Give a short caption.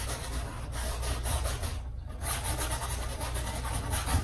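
Paintbrush scrubbing oil paint onto a canvas in quick, dense strokes, in two spells with a short pause between them.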